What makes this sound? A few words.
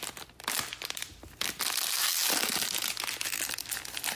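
card pack wrapper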